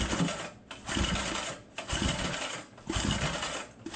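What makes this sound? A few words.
engine pull-start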